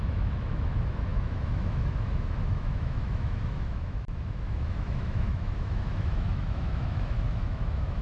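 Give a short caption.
Steady rush of water gushing from a dam outlet into the river below, with wind buffeting the microphone. This is lake water being let out to flow down the river, not the turbine discharge.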